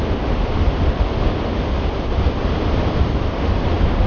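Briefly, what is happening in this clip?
Wind buffeting the microphone: a steady low rumble with a rushing hiss over it.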